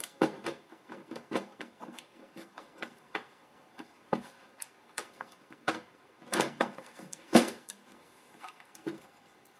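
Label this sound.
electric screwdriver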